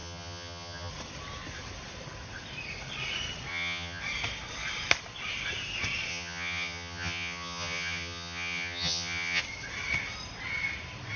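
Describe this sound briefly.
A bird calling in the background.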